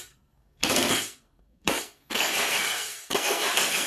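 Airsoft Glock 35 gas blowback pistol firing short full-auto bursts, its slide cycling in a rapid rattle. The bursts come about a second apart, and the last two run longer.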